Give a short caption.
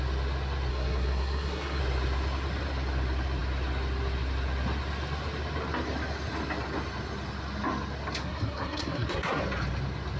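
Kobelco hydraulic excavator's diesel engine running under load while it digs and loads soil, its low rumble swelling and easing several times.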